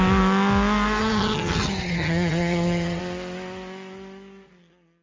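Rally car engine at high revs as the car comes down the stage and passes, its pitch dropping sharply about one and a half seconds in. The sound then fades away over the last couple of seconds.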